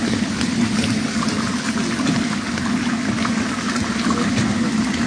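Meat curry boiling in clay pots over a wood fire, a steady bubbling with scattered small ticks and pops.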